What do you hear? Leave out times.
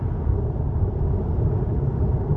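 Steady tyre and wind noise inside a Tesla's cabin at highway speed, about 65–70 mph, a low even rumble with no engine note.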